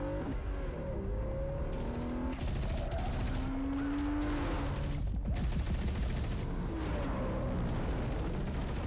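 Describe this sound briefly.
Action-film sound mix: rapid automatic gunfire over a car engine revving hard, with tyres squealing.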